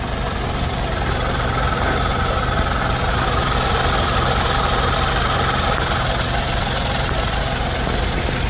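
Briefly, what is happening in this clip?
Kia Morning's Kappa DOHC gasoline engine idling steadily, heard with the hood open.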